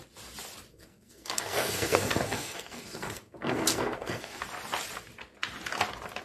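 Paper pattern sheets rustling and sliding as they are lifted, turned over and laid flat on a table, in two stretches starting about a second in and about three and a half seconds in.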